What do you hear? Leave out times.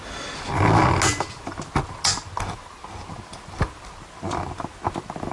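Handling noise from a brass lock cylinder being taken out of a vise and set down on a marble worktop: scattered clicks and knocks of metal on metal and stone.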